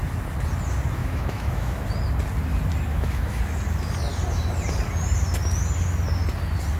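Birds chirping and calling in the trees, most clearly in a short run of sweeping calls around the middle, over a steady low rumble.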